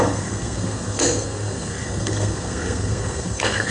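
Mutton curry simmering in an open clay pot while a ladle and utensils knock against the pot three times, the knock about a second in the loudest, over a steady low hum.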